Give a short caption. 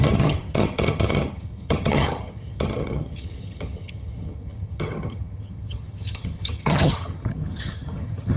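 Clicks and light clattering of small hard items being handled.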